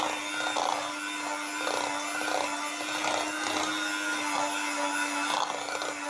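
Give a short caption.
Electric hand mixer running at a steady pitch, its beaters churning softened butter in a bowl with repeated scraping, creaming it until fluffy.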